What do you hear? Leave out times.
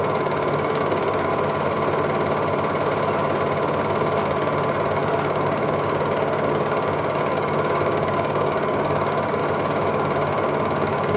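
Cine film projector running steadily: the motor and film-advance mechanism make an even mechanical whirr that does not change.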